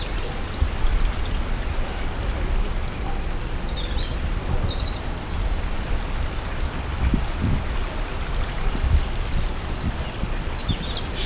Soundscapes > Nature
20250312 Collserola River Birds Person Dog Calm Perfect Chill
Birds, Perfect, Person, Dog, Collserola, Chill, Calm, River